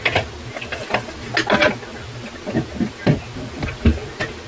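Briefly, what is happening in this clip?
Irregular light clicks and taps of a flat iron and hair clips being handled, over a faint low hum.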